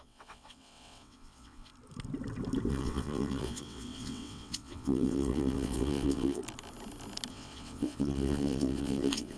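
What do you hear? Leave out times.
Scuba diver breathing through a regulator underwater: a hissing inhale.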